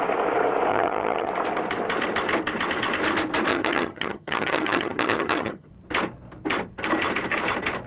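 Typewriter keys clacking in rapid runs, stopping briefly a few times.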